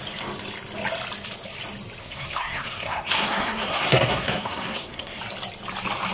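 Tap water running and splashing into a steel bowl of small mola fish in a stainless steel sink as the fish are rinsed, with a brief knock a little past halfway.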